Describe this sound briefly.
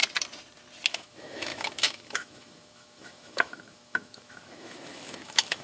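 Light metal clicks and scraping as a distributor is lowered and worked into its seat in a small-block Chevy V8. The clicks are scattered and uneven.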